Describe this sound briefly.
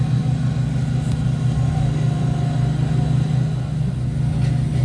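Small ride-on asphalt roller's engine running with a steady low hum as it tamps down a fresh asphalt patch.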